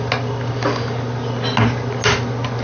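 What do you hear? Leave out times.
Scattered sharp plastic clicks and taps as the case of a Sunvell T95k Pro Android TV box is pried open by hand and tool, working its clips loose.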